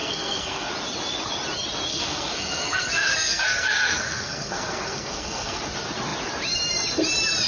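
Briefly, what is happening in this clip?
Male koklass pheasant calling.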